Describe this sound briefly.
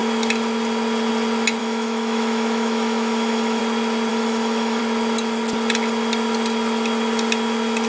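Scattered single metallic clicks of a socket wrench tightening the thermostat-housing bolts.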